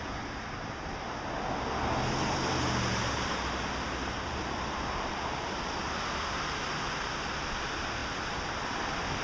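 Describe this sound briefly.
Heavy surf breaking on rocks, a steady rushing wash.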